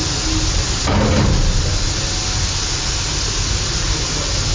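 Steady hiss and low rumble of background noise, with a single knock about a second in that fades quickly.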